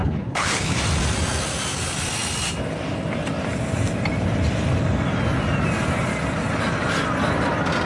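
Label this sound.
sound effects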